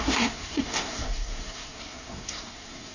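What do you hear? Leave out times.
Irregular scraping and rubbing on an OSB sheet in short bursts with pauses between, as a circular saw is handled and set against the board's edge.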